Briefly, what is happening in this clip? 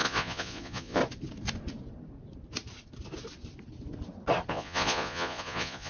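Paper labels being peeled from a sheet and pressed onto plastic tubs by gloved hands: irregular rustling, tearing and crinkling of paper, with a few sharp clicks.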